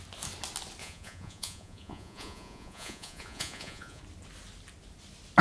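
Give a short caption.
A small dog chewing a dried chicken-fillet dog treat, a scatter of small clicks and crunches.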